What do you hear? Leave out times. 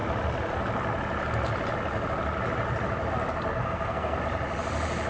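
Boat outboard motor running steadily at low speed.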